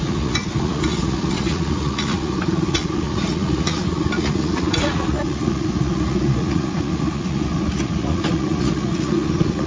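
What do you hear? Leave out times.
Onions and tomatoes sizzling on a large flat griddle, with a metal spatula repeatedly scraping and clicking against the griddle surface.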